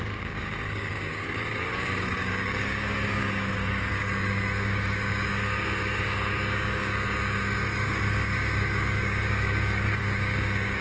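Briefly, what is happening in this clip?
Paramotor engine and propeller running steadily in flight.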